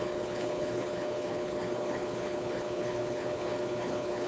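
Ammco bench brake lathe running with a steady hum as it spins a brake rotor. Near the end a light scraping starts, repeating with each turn, as the cutting bit begins touching the rotor but not yet all the way around.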